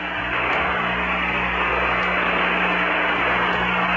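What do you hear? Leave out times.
Steady radio static hiss with a low hum on the Apollo 14 air-to-ground voice channel, with no one transmitting.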